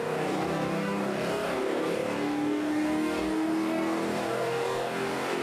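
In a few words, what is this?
V8 engine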